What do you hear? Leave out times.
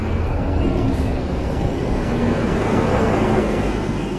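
City buses running in a bus corridor, their engines rumbling as they pull in and move off at the stop, over steady road traffic.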